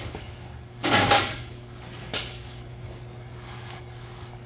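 Handling noise: a brief rustling scrape about a second in and a fainter one a little later, as a gloved hand works inside a pump's stator housing to seat the upper bearing. A steady low hum runs underneath.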